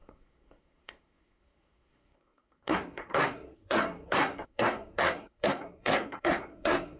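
A hammer striking a steel hole punch held on a leather strap, about eleven sharp blows at roughly two a second, each with a slight ring, to punch a hole through the leather. The blows start about two and a half seconds in, after a few faint taps.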